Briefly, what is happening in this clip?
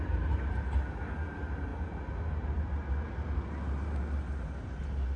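Manchester Metrolink tram running along street-level track and moving away, over a steady low rumble of city traffic.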